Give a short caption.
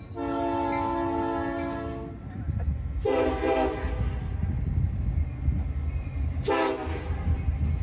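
Diesel locomotive air horns over the low rumble of the locomotives.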